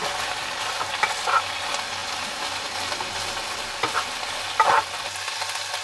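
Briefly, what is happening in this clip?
Bacon frying in a pot on a gas hob, sizzling and crackling, with the utensil that stirs it clicking and scraping against the pot.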